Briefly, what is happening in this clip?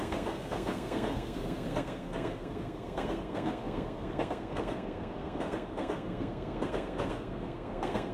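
A JR Freight EH500 electric locomotive passes, hauling a long container freight train.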